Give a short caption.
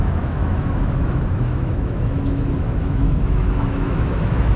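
City street traffic: a steady low rumble of car engines and tyres, with a faint engine hum.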